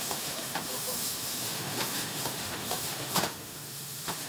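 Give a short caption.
Meat stir-frying in a steel wok: a steady sizzle, with the metal ladle scraping and clanking against the wok at uneven intervals.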